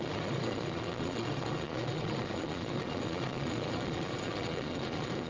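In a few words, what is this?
lathe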